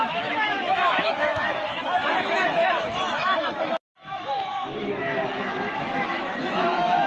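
Many voices chattering and calling over each other, the talk of spectators at a football match. The sound cuts out completely for a moment about halfway through, then the chatter resumes.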